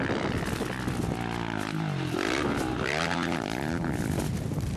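Sport ATV engine revving as the quad rides the sand dunes, its pitch climbing and dropping several times with the throttle, over a low rumble of wind on the microphone.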